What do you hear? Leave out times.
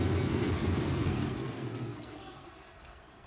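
Arena sound of a basketball game.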